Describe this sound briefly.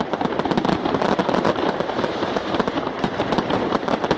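Fireworks going off in a dense, unbroken barrage of loud bangs and crackling, with no pause.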